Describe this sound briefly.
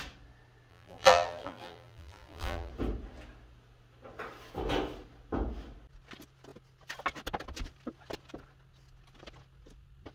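Irregular knocks, clunks and light rattles of sheet metal and hardware as a 1948 GMC truck hood is handled and fitted single-handed.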